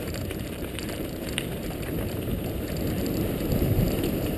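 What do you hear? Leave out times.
Mountain bike rolling fast over a gravel singletrack, heard from an action camera riding along with it: a steady rumble of tyres on gravel and rattling bike parts, with scattered knocks.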